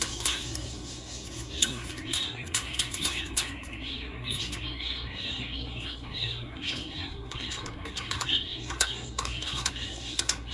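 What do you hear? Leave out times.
Goffin's cockatoo picking at an aluminium soda can's pull-tab with its beak: many light irregular clicks and taps of beak on metal, with the bird's squawks and chirps now and then.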